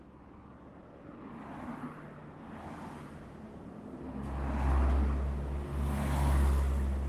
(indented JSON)
{
  "title": "大竹村, Dawu Township - Traffic Sound",
  "date": "2014-09-05 12:02:00",
  "description": "Traffic Sound, The weather is very hot\nZoom H2n MS +XY",
  "latitude": "22.46",
  "longitude": "120.94",
  "altitude": "15",
  "timezone": "Asia/Taipei"
}